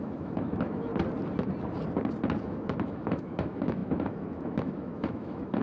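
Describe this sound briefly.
Fireworks display with shells bursting in quick succession.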